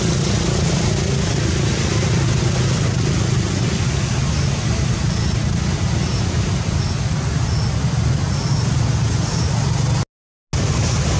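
Steady outdoor background drone: a low rumble with hiss over it. From about the middle, faint high chirps repeat about every three-quarters of a second, and the sound cuts out completely for about half a second near the end.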